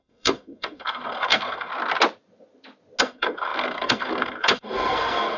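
Small magnetic balls clicking and snapping together as they are handled, with clattering rattles between the sharper clicks.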